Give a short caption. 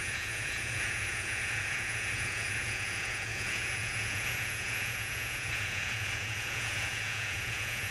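Kawasaki ZZR1400's inline-four engine running at steady cruising speed, mixed with constant wind rush over the camera on the moving motorcycle; the engine note stays even with no revving or gear changes.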